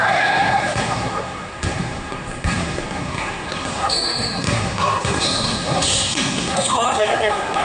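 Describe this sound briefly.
Basketball bouncing and knocking on an indoor court during play.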